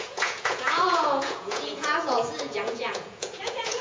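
A small group clapping in scattered claps, with voices calling out and talking over it.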